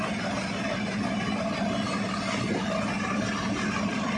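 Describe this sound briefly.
Steady low drone of the ro-ro ferry Portlink III's engines and propellers as it manoeuvres astern into its berth, with water churning.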